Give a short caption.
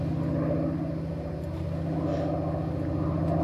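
Steady low engine drone, with a few faint ticks.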